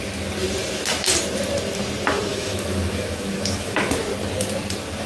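A few light clicks and taps from a spoon and a plastic oil bottle as cooking oil is spooned into a hot kadai, over a low steady hum.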